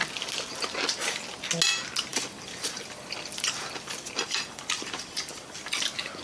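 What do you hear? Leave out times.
Crispy fried chicken skin crackling and crunching as pieces are torn off and bitten, mixed with the sounds of eating and light clicks of chopsticks.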